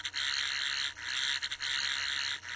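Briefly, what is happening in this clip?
Toy replica of the 11th Doctor's sonic screwdriver playing its hidden first Easter egg sound through its small speaker: a wavering buzz repeating in pulses with short breaks. This sound is meant to make the screwdriver sound broken or fidgety.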